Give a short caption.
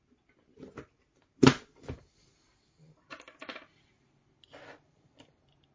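Short plastic clicks and knocks as a RAM stick is handled and pushed into a motherboard memory slot.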